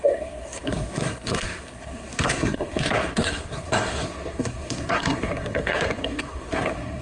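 Wide-bladed kitchen knife chopping long green beans on a thick wooden chopping board: a series of irregular knocks of the blade against the wood, in quick clusters.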